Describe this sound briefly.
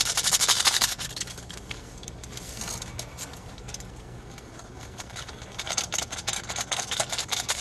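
Ramen seasoning packet crinkling and rustling as it is torn open and its soup powder shaken into the pot of noodles.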